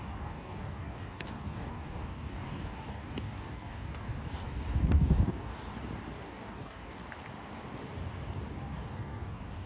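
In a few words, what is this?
wind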